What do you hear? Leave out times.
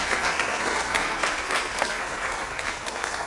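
Audience applauding.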